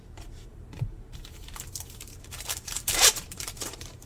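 A stack of 2020 Bowman Chrome baseball cards being flipped through and slid against one another in the hand. There is a soft thump about a second in, then a run of quick clicks and scrapes, the loudest card slide a little after three seconds.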